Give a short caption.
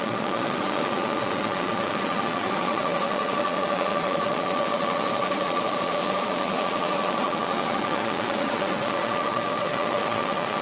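OH-58 Kiowa helicopter's turbine engine and rotor system heard from inside the cockpit in flight: a loud, even roar with a steady high whine running through it.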